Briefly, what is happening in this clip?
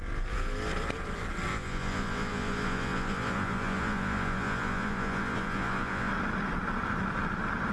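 Twin-turbo Trans Am's engine heard from a camera mounted on the car.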